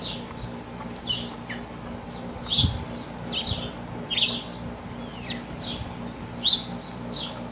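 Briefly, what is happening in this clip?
A feeding flock of house sparrows chirping.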